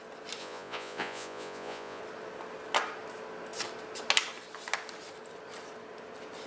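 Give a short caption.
A sheet of paper rustling and crinkling as it is pressed and creased over the edges of a 3D printer's aluminium frame to trace a template, with two loud bursts of crumpling and scattered light taps and clicks. A faint steady hum runs underneath.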